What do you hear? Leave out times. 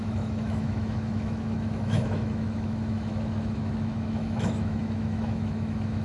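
Hitachi ZAXIS 210LC long-reach excavator's diesel engine running steadily.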